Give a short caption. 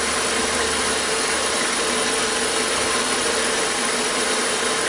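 Milling machine spindle running steadily: an even mechanical hiss with a steady whine, the cutter turning while the table is moved to a new offset and not yet cutting.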